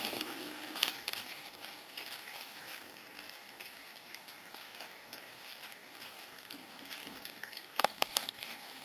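A litter of puppies eating soft food together from a round aluminium feeding pan, a steady crackle of eating. Sharp clicks stand out about half a second in and again in a quick cluster near the end.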